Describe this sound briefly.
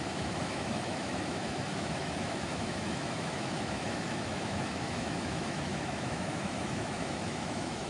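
A waterfall close by: water pouring over a rock ledge into a pool, a steady, even rushing.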